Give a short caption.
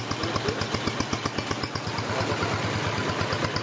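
Small motorcycle engine of a motor tricycle running with a fast, even beat as it wades through flood water, with water swishing against the vehicle.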